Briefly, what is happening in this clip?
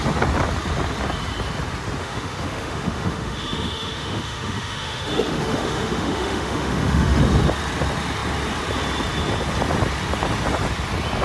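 Dense city road traffic: engines and tyre noise with many short horn toots from surrounding vehicles.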